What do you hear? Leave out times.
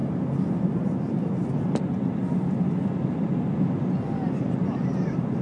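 Steady roar of an Airbus jet airliner's engines and airflow, heard from inside the cabin as it climbs after takeoff.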